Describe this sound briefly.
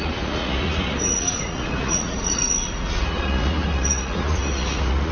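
Road traffic.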